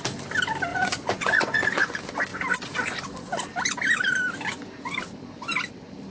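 A small animal making many short, high, squeaky calls that rise and fall, mixed with scattered clicks; the calls thin out in the last couple of seconds.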